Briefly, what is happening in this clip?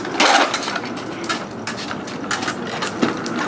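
Plastic wheels of a Razor Flash Rider 360 drift trike rolling and skidding on concrete as it spins, a continuous scraping rumble broken by many sharp clicks and rattles.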